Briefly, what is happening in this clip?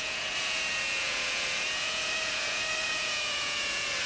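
Two DeWalt cordless hammer drills drilling side by side into a hard concrete slab with masonry bits, both starting at once and running steadily together with a slightly wavering whine.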